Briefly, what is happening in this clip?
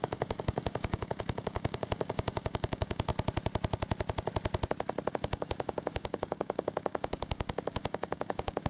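MTX-60HD tamping rammer with a Honda GX100 engine, its foot pounding gravel in a rapid, steady hammering rhythm.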